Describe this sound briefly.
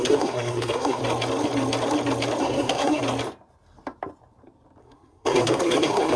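Brother LX3817 sewing machine stitching a hem with a twin needle.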